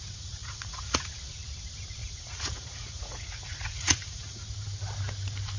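Footsteps wading through tall, dense weeds: faint rustling of stalks and leaves brushing past, with three sharp snaps about a second and a half apart.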